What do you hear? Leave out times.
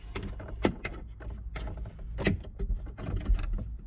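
Irregular clicks, knocks and rustling as a cargo net is handled and its hooks are fitted over the back wall of a pickup cab.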